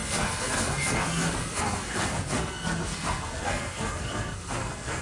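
Steam locomotive chuffing: regular puffs of steam, about two or three a second, over a steady hiss.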